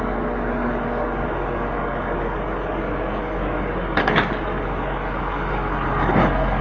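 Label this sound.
truck crane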